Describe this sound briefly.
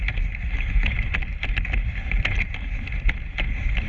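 Steady rushing noise of a dog-drawn rig running over a packed snow trail: rumble and wind on the mounted camera's microphone, a constant hiss, and many small clicks and rattles from the rig.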